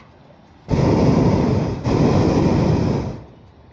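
Hot-air balloon's propane burner firing in blasts: one blast of about two and a half seconds starts about a second in, and another begins just before the end. Each blast starts and stops abruptly.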